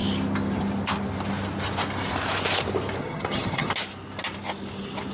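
Small metal hardware clicking and scraping against an aluminium tailgate trim panel as nuts and square carriage bolts are fitted and turned in its keyway, with a sharp click about four seconds in. A steady low hum runs underneath.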